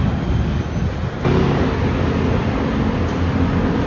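Steady rumble of city road traffic, with an abrupt change in the background noise about one and a half seconds in.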